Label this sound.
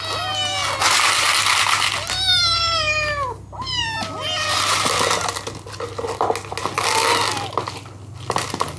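kitten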